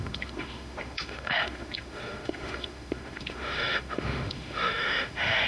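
Close-up chewing of sliced ginger with chili salt: sharp wet mouth clicks and crunches, then several longer breathy hisses of air through the mouth in the second half.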